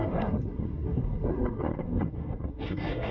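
Wind buffeting the camera microphone in paraglider flight: a loud, steady rumble that rises and falls.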